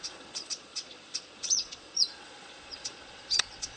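Small bird calling in short, high chirps that rise and fall in pitch, about two a second, with one sharp click about three and a half seconds in.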